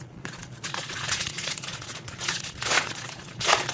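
Foil wrapper of a trading card pack crinkling and tearing as it is ripped open by hand, with louder rips about three seconds in and again just before the end.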